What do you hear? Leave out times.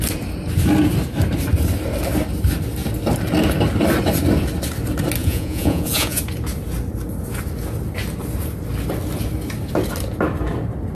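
Foil booster pack wrapper of a Pokémon trading card pack being crinkled and torn open.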